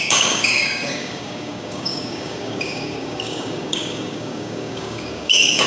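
Badminton shoes squeaking on the court floor in short, high squeals, with sharp racket hits on the shuttlecock, the loudest about five and a half seconds in.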